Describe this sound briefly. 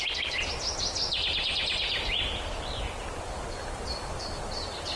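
Birdsong.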